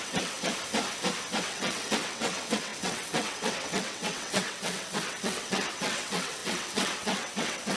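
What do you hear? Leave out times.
Steam tank locomotive working a train, heard close up from the carriage right behind it.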